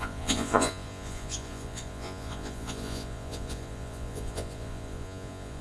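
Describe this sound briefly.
Light metallic clicks and taps of pliers on a knife's metal pocket clip held in a vise, as the clip is gently bent open.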